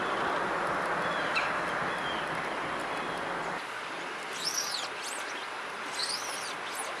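Steady rush of flowing river water for about the first half, then, after it drops away suddenly, a quieter stretch in which a songbird gives two short bursts of high, sweeping chirps.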